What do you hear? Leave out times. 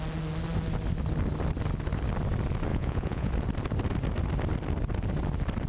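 A multirotor drone's electric motors and propellers heard from its own onboard camera: a steady hum whose pitch shifts up and down several times as the throttle changes, with wind rushing over the microphone.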